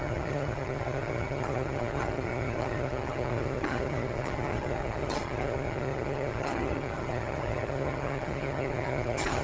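A few light clanks of steel kitchenware, a kadhai gripped with pakkad tongs knocking against the stove, four in all, the loudest near the end as the kadhai is lifted, over a steady background hum.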